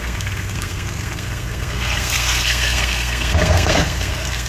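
Spiced cabbage and eggs sizzling in a pot. The sizzle swells about halfway through as a wooden spatula stirs it, and the spatula knocks a few times against the pot about three and a half seconds in.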